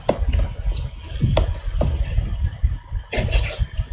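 Cooked goat meat being pulled off the bone by hand: soft wet squishing with a few sharp clicks, over a low rumble.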